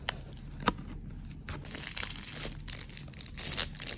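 Plastic snack packaging crinkling and tearing as it is handled and opened, with two sharp clicks about half a second and half a second in.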